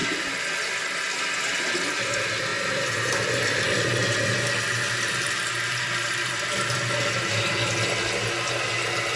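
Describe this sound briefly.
Kohler toilet flushed with the tank lid off.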